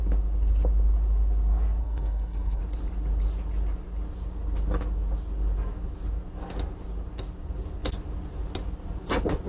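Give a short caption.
Rapid small clicks and ticks of metal trigger parts and screws being handled and fitted on a wooden crossbow stock.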